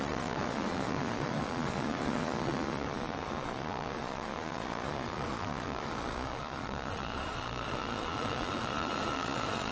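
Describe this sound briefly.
ScotRail Class 380 electric multiple unit pulling slowly into the platform, with steady motor hum and wheel rumble.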